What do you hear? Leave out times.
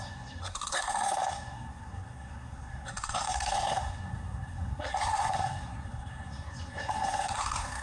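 Florida sandhill crane calling.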